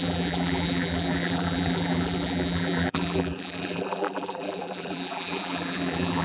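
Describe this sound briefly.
F-35B Lightning II's Pratt & Whitney F135 jet engine running on the ground: a steady high whine with several held tones over a rushing roar. The mix of tones changes abruptly a few times.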